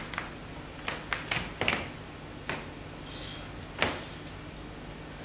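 About ten sharp clicks and snaps at uneven intervals, the loudest right at the start and a few with a short ring of room echo, over a faint steady low hum.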